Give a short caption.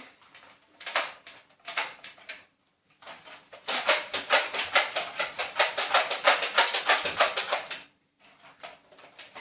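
Rapid plastic clicking and clattering as Nerf blasters and foam darts are handled.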